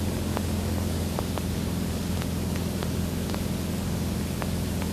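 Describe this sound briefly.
Steady cabin drone of a 1960 Mooney M20A's four-cylinder Lycoming engine and propeller in level cruise, a low, even hum with hiss above it. A few faint clicks are scattered through it.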